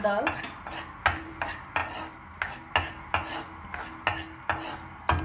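Spoon stirring urad dal in hot oil in a nonstick pan. The spoon knocks and scrapes against the pan about three times a second, with a light sizzle from the oil.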